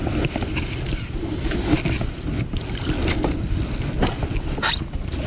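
Wind buffeting the microphone in a steady low rumble, with scattered light clicks and knocks over it, the sharpest about four and a half seconds in.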